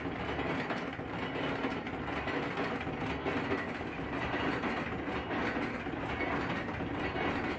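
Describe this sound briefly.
Steady mechanical clatter and rattling of metal workshop machinery, a dense run of fast clicks with no pause.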